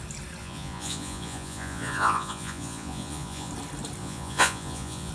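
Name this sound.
water tap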